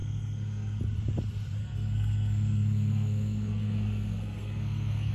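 A steady low mechanical hum, like a motor running, swelling a little in the middle, with two soft knocks about a second in.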